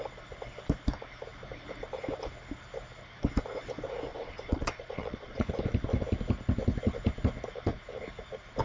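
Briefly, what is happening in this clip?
Computer keyboard keys clicking as text is typed and edited, in quick runs of keystrokes with scattered single clicks between.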